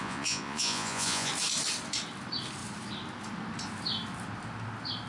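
Small bird chirping in short, slightly falling notes every second or so over a steady outdoor background hum, with a few brief rustles in the first two seconds.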